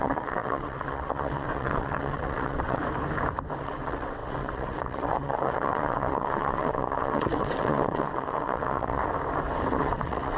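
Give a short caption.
Bicycle riding along a dirt forest trail: steady, muffled tyre rolling noise with wind on the microphone, and scattered small knocks and rattles from the bike over bumps.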